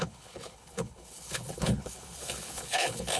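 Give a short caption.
Hard plastic interior trim in a car's roof console being handled and pried by gloved hands: scattered sharp knocks.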